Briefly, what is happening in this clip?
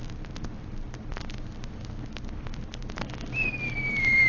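Baby rhea chicks crying: long whistles that fall slowly in pitch.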